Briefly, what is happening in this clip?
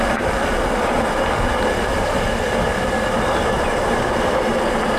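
Mountain bike rolling along a gravel track: continuous tyre noise on the loose surface with the bike rattling over the bumps.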